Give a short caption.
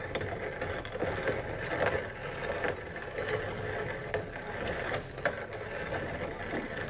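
Grain grinder running, grinding pressed black powder pucks into granules.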